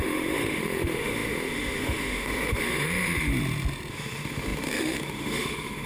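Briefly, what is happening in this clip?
KTM 200 XC two-stroke enduro bike's engine revving up and down under load.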